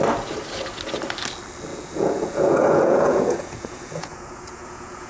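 Light clicks and taps of small plastic and metal cruise-control servo parts (valve body, solenoid coils) being handled on a workbench, with a soft noisy rush lasting about a second near the middle.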